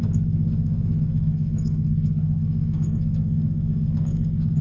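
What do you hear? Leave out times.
Ford Mustang V8 idling steadily.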